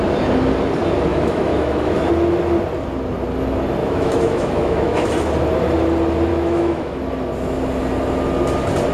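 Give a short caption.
Interior of a Plaxton President double-decker bus on the move: the engine and cooling fan run loudly and steadily, with a whine that rises and falls as the bus accelerates and eases off.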